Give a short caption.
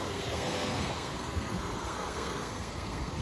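Small waves breaking and washing up on a sandy shore, with wind buffeting the microphone as a low rumble.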